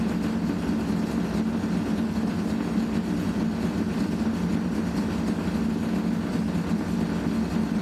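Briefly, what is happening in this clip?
Hotpoint Aquarius WMA58 washing machine on its spin cycle, the drum turning with a loud, steady low drone: the sound of very bad drum bearings.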